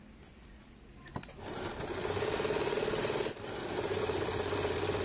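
Sewing machine stitching fabric in two runs: it starts about one and a half seconds in, stops briefly near the middle, then runs again and stops just before the end.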